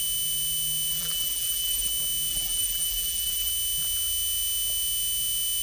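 Steady high-pitched electrical whine with a low hum underneath, unchanging throughout, with a few faint small clicks.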